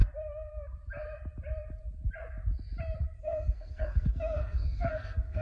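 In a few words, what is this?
beagle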